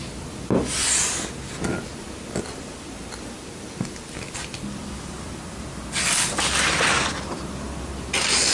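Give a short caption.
Freshly sharpened cleaver blade slicing through a sheet of paper in a series of short cuts, testing the edge's sharpness.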